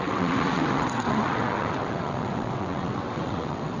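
Applause from a small seated audience, swelling in the first second and then slowly tapering off.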